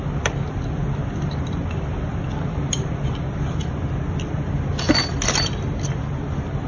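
Light metallic clinks of tools and parts against a bare Aprilia RSV4 engine, over a steady low hum, with a sharper pair of clinks about four and a half seconds in.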